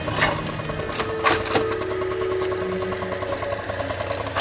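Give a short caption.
Small motor scooter engine idling steadily.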